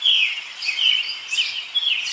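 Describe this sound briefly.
A dense chorus of many small birds chirping continuously, with short high chirps overlapping throughout.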